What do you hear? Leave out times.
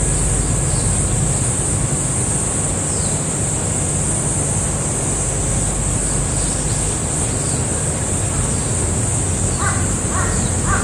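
Steady high-pitched buzz of insects.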